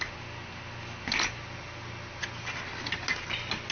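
Handling of a brass cutting torch and its manual on a cardboard box: a few light clicks and taps, the loudest about a second in, over a steady low hum.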